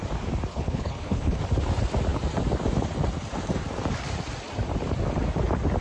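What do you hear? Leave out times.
Sea waves washing over and splashing against the rock blocks of a jetty, with heavy wind buffeting the microphone in an uneven, gusty rumble.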